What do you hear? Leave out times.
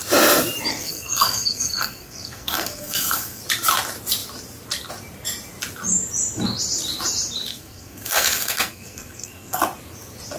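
Crunching and chewing of cu đơ candy, a peanut-and-molasses brittle sandwiched between crisp rice crackers.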